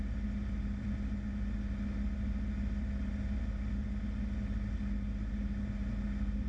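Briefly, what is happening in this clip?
Cessna 152's four-cylinder Lycoming O-235 engine and two-blade propeller running steadily in flight, heard from inside the cockpit. The pitch holds constant throughout.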